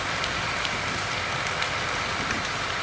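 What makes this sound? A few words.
siren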